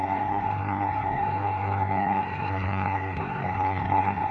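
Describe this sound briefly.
Ghazi 65 HP tractor's diesel engine running steadily under load, driving a wheat thresher: a low throb that pulses regularly, under a steady, slightly wavering whine.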